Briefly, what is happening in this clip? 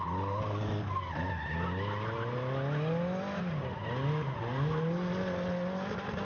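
Turbocharged AP-engined Chevrolet Chevette drift car heard from inside the cabin.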